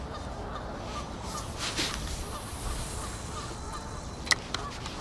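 Geese honking in short repeated calls over wind rumbling on the microphone, with two sharp clicks, the louder one near the end.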